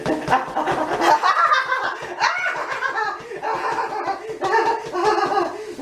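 A woman laughing at length in a theatrical, mock-diabolical way, her voice rising and falling in choppy bursts.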